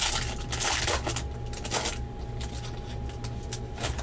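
Stack of football trading cards slid and flipped through by hand: several short papery swishes in the first two seconds, then softer handling and one more swish near the end.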